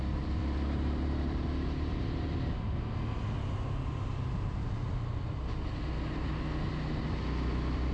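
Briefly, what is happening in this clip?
Honda CBX 250 Twister's single-cylinder, air-cooled four-stroke engine running while riding, over wind noise. The engine note changes pitch several times.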